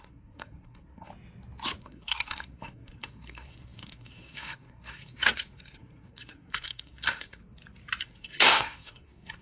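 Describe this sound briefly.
Miniature plastic suitcase toys handled in a glass bowl.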